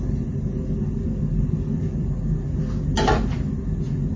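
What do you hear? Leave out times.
A metal ladle clinks and scrapes against a wok as hot oil is swirled around it.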